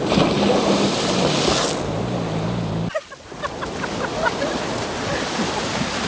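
Sea surf breaking and washing up over the sand, a steady rushing noise with wind buffeting the microphone; it drops away sharply for a moment about three seconds in, then comes back.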